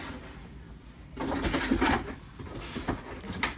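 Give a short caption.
Handling noises on a desk: two stretches of rustling and scraping.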